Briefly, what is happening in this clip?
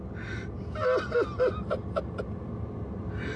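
A man laughing in three short bouts of rapid chuckles, with breathy gasps between them.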